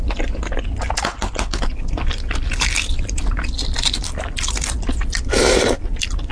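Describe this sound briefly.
Eggshells of cooked eggs crackling and crunching as they are cracked and peeled by hand close to the microphone, a dense run of small crackles with a few louder crunches, over a low steady hum.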